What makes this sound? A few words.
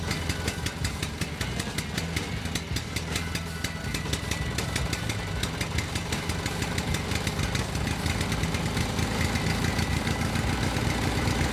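toy motor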